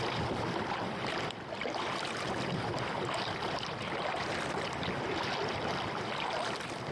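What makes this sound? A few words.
kayak paddling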